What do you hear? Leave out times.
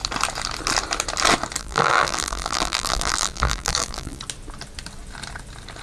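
Thin plastic packaging bags crinkling as they are cut and torn open by hand, with a few sharp clicks or snips along the way.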